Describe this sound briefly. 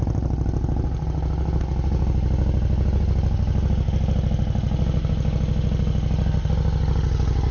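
KTM 1290 Super Duke GT's V-twin idling steadily through its cat-deleted exhaust, warming up after a cold start.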